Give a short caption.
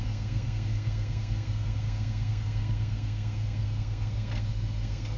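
Case IH combine harvester running steadily while harvesting soybeans, a continuous low engine and threshing rumble that holds an even pitch and level.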